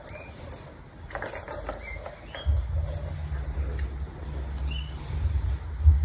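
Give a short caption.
Plastic balls rolling and rattling around the tracks of a stacked plastic ball-tower cat toy as kittens bat at them, in several bursts with a steady high whir.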